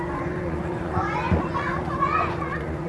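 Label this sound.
children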